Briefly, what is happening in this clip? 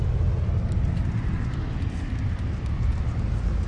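A dachshund's claws ticking irregularly on concrete pavement as it walks on a leash, over a steady low rumble.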